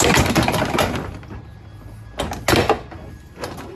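Plastic front grille of a Jeep Wrangler JK being yanked free, its bottom push-in clips popping out with sharp snaps and a plastic rattle. One burst of clicks and rattling in the first second, a second cluster of snaps about two and a half seconds in.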